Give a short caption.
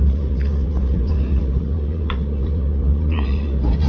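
Soft intermittent rubbing and scraping of a makeup brush and palette being worked, over a steady low hum.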